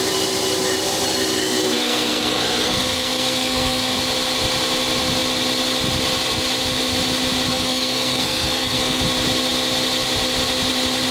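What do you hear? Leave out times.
Belt grinder running while a pattern-welded steel knife blank is pressed against the abrasive belt to grind out the blade's profile: a steady motor hum under a rasping grind.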